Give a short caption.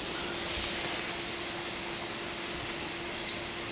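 Steady background hiss with a faint steady hum under it and no distinct sounds: room tone.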